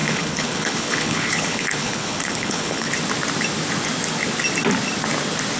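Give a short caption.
A domestic cat eating wet tuna from a bowl.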